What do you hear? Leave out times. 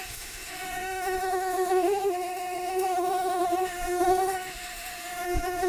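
Mosquito wing whine.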